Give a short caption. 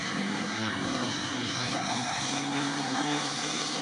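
Off-road vehicle's engine revving hard under load as it drives out of the obstacle.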